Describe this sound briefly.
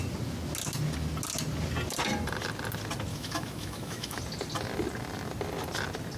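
Ratchet on a 17 mm bolt clicking in quick runs while the turbocharger's lower coolant line bolt is loosened.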